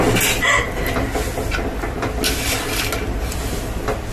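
A few light clicks and knocks of dishes and utensils being handled, the clearest about half a second in and again about two and a half seconds in, over a steady low hum.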